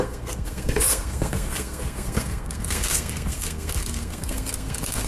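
Cardboard box flaps being opened, then a clear plastic bag liner inside the box being rustled and crinkled by hands, in irregular bursts that are loudest about half a second in.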